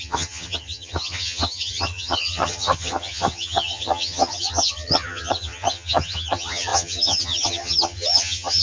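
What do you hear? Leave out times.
A group of newly hatched chicks peeping.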